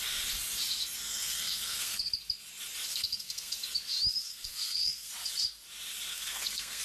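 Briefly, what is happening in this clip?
Compressed-air blow gun hissing as it blows chips out of a CNC mill's vise and soft jaws.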